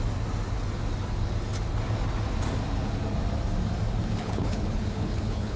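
Steady low rumbling background noise, with a few faint ticks and one sharp click about three-quarters of the way through.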